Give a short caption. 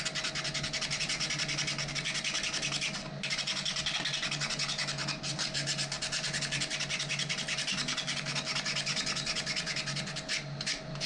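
A 3D-printed plastic robot bicep part being smoothed by hand with an abrasive.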